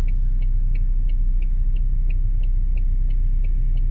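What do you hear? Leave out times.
Car interior at low speed: a steady low engine and road rumble.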